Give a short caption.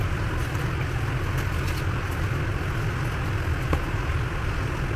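Steady low background hum with a few light clicks and taps scattered through it.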